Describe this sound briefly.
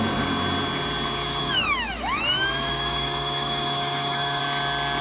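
Car windscreen wiper electric motor spinning a welded-on chain sprocket.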